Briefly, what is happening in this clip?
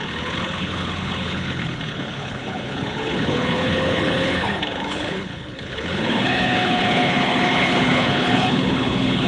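John Deere 2038R compact tractor's three-cylinder diesel engine running, its pitch rising and falling as it manoeuvres.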